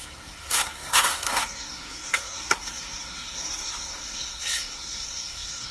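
A few short rustles and scrapes of a hand handling a bonsai and brushing its leaves, bunched in the first half, over a steady high chirring of insects that grows louder from the middle on.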